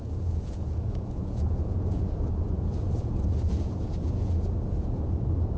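A deep, steady low rumble of a film soundtrack's drone, swelling slightly over the first two seconds and then holding. Faint light rustles and ticks sit above it as gauze is peeled away from the eyes.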